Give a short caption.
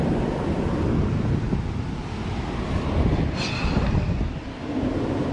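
Wind buffeting the camera microphone as a steady low rumble that swells and stays up.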